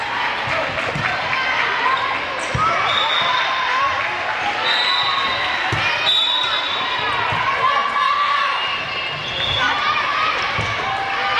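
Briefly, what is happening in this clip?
Many girls' voices in a gym calling, chanting and cheering over one another, with scattered thumps of the volleyball being bounced and hit.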